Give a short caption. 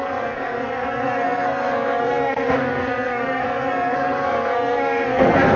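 Outboard engines of racing speedboats running flat out, a steady droning whine of several tones.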